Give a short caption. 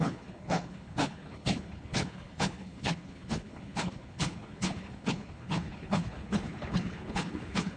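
Two GWR steam locomotives, Large Prairie tank engine 4160 and Modified Hall 6960, starting a train.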